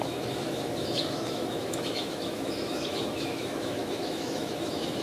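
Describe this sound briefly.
Outdoor ambience: a steady background hum with small birds chirping faintly now and then.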